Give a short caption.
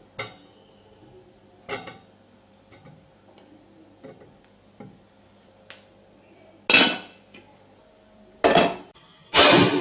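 Aluminium steamer pot and its perforated insert being handled, with several sharp metallic clanks and a brief ring as they are knocked and set down.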